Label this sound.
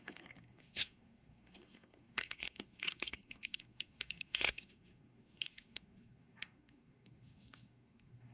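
handling noise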